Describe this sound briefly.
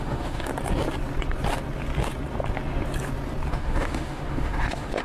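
Frozen carbonated ice coated in matcha powder being bitten and crunched, with many sharp crackles and crunches following one another closely, over a low steady hum.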